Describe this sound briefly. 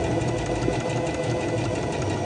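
Singer Heavy Duty electric sewing machine stitching a curved spiral seam through fabric.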